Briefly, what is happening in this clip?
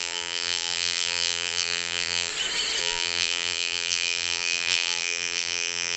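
Dense tropical jungle ambience.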